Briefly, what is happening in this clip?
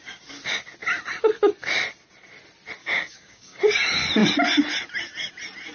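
A person laughing in several short outbursts.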